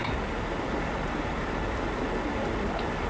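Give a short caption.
Kitchen scissors snipping through fried pempek on a ceramic plate.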